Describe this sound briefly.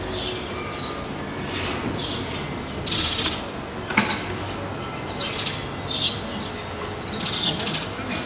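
Small birds chirping.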